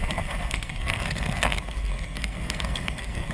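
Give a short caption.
Azub recumbent trike rolling through packed snow and slush: a steady crunching hiss from the tyres, with many small clicks and rattles, over a low rumble of wind on the microphone.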